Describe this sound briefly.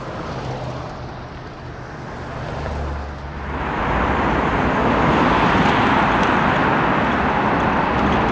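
City street traffic noise: a steady rush of vehicles on the road below.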